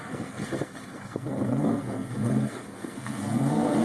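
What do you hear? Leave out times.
Chevrolet pickup's engine revving hard as it drives through a mud hole.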